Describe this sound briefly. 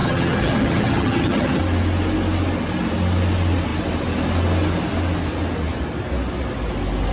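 A Class 185 diesel multiple unit pulling away, its underfloor Cummins diesel engines running under power with a deep, steady drone as the train accelerates past.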